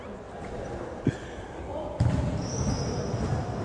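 Futsal match sounds on an indoor court: a single ball thump about a second in, then the low noise of play with high shoe squeaks on the court floor.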